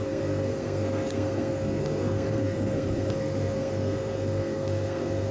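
Tap water running in a thin stream into a stainless-steel sink, a steady hiss with a steady hum and a low pulsing drone underneath.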